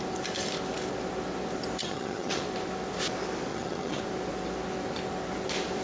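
Metal tongs and pieces of fried chicken being set on a ceramic plate: a few light clicks and taps, the sharpest about one and a half seconds in, over a steady low hum.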